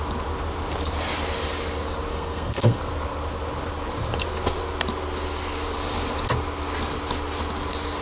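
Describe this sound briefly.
Small metal mounting plates for magnetic window screens being handled and set in place: a scattering of sharp, separate metallic clicks, about eight in all, over a steady low hum.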